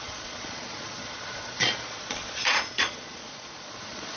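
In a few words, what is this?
spoon stirring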